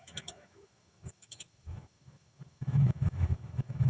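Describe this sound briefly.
Ratchet and socket worked on the alternator mounting bolts, with a few sharp metal clicks and clinks.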